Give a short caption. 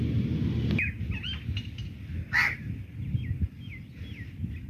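Bird calls.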